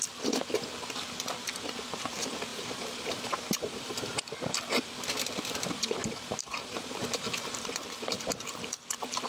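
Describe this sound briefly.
Close-miked eating: biting and chewing raw green bell pepper and other fresh foods, a dense, uneven run of crisp crunches and clicks.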